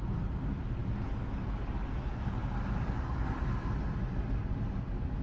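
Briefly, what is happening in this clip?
Car driving on a city street, heard from inside the car: a steady engine and tyre rumble.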